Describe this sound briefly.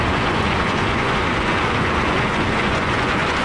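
Rain falling steadily on a roof, an even wash of patter with a few sharper drop ticks now and then.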